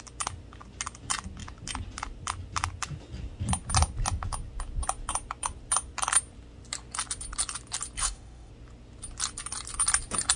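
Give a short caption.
Rapid light tapping on a small glass shot glass with a handle, done with gloved fingers.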